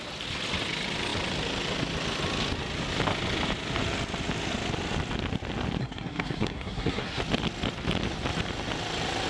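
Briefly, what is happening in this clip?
Go-kart engine recorded onboard.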